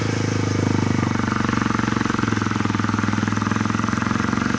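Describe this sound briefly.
Honda Grom's single-cylinder four-stroke engine breathing through a slip-on aftermarket muffler on the stock header pipe, pulling under load up a hill. The steady exhaust note breaks off briefly several times.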